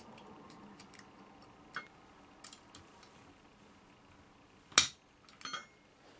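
Light metallic clicks and handling of a Ruger Mini-30's receiver parts as the bolt lock cover plate is fitted and pushed upward. About four and a half seconds in comes one sharp metal click, the loudest sound, followed by a couple of lighter clicks.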